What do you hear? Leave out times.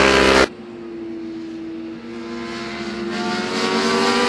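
Racing superbike engines at high revs as bikes pass on track. The engine note climbs in pitch and grows louder.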